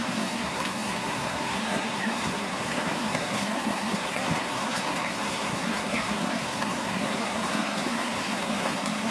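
Steady engine hum, running evenly, with a few faint short chirps over it.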